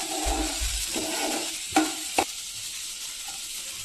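Finely chopped onion frying in butter in a nonstick pan on a medium flame, sizzling steadily. A wooden spatula scrapes through it during the first second, and there are two light knocks about two seconds in.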